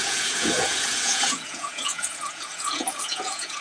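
Tap water running into a sink and splashing over a small die-cast toy car held in the stream. About one and a half seconds in, the steady rush drops away, leaving lighter splashing and drips.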